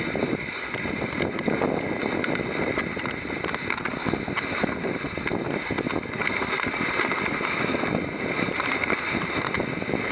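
Dog sled running over a packed snow trail: a steady hiss and scrape of the runners, wind on the microphone, and frequent small clicks and knocks from the sled.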